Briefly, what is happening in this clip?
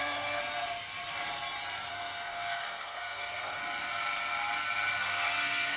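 Handheld angle grinder cutting a curved line through a red floor tile: a few light knocks.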